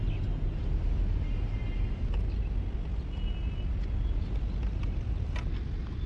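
Steady low outdoor rumble with a few faint clicks and taps from hands working at a motorcycle's side panel and seat fittings.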